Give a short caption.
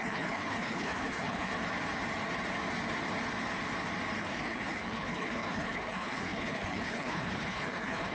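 KS-FLL65 blown film extrusion line running: a steady, even machine noise with a few faint held tones.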